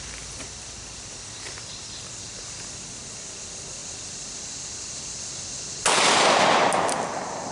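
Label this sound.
pistol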